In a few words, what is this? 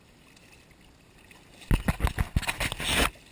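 fish splashing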